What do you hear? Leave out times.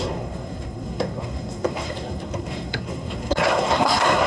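Tableware at a meal: chopsticks and a metal ladle knocking and clinking against a hot pot and glass bowls in scattered strokes, a few of them ringing.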